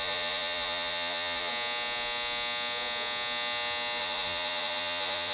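Loud electric buzzer sounding steadily without a break, a harsh buzz with many overtones, with faint voices beneath it.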